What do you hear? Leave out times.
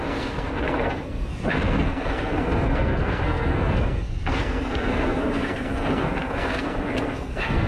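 Wind buffeting an action camera's microphone while knobby mountain-bike tyres roll and rattle over a dirt and gravel trail at speed. Several brief lulls break the noise.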